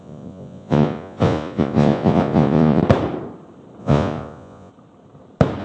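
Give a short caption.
Aerial fireworks display: a string of sharp bangs with echoing tails.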